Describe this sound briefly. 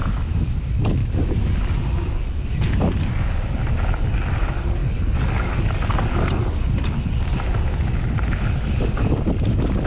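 Wind buffeting the microphone of a camera on a mountain bike rolling downhill, mixed with the tyres crunching over gravel and the bike rattling over bumps.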